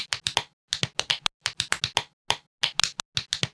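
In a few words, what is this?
building bricks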